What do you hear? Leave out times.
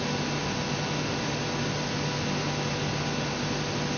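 Screw air compressor running with a steady drone and hum carrying several steady tones.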